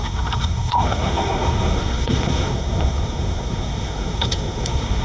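Ratchet and socket working on a sump plug: a few separate sharp metal clicks, the first two leaving a brief ring, with fainter ticks near the end.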